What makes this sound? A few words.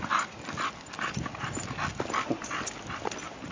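dog panting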